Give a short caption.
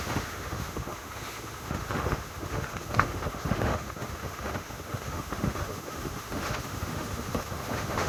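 Wind buffeting the microphone on a moving motorcycle, a gusty low rush with road noise underneath, rising and falling in strength.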